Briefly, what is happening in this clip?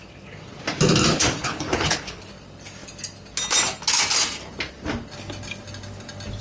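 Dishes, pots and cutlery clinking and clattering in irregular knocks while kitchen work goes on.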